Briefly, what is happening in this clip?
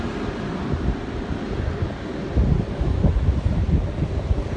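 City street traffic, a steady noise of cars and buses.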